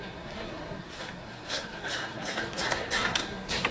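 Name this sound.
ratchet wrench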